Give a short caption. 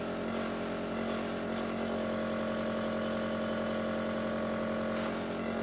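Airbrush compressor running with a steady hum, with several short hisses of air as a Badger 200 single-action airbrush sprays.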